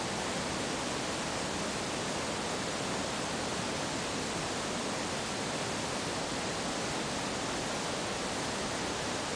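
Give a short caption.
Iguazú Falls: the steady rush of a great mass of falling water, an even, unbroken noise.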